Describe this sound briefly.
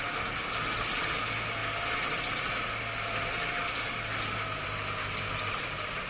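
A 75-horsepower ISEKI tractor being driven, heard from inside its cab: a steady engine and drivetrain whine with light rattling of the cab.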